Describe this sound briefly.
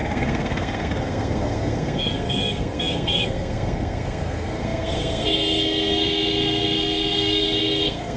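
Motorcycle engine and wind noise while riding.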